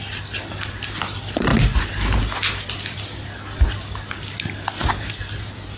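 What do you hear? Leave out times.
Plastic food tub with a snap-on lid being handled and opened: scattered clicks and crackles of the plastic.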